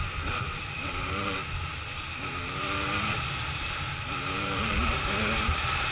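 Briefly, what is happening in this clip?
Dirt bike engine revving up again and again as it accelerates along the trail, with rough wind rumble on the microphone.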